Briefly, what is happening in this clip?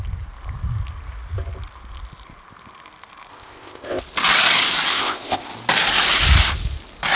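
Pebble gravel scraped and dragged with a long-handled tool, levelling a beach for a camp pitch.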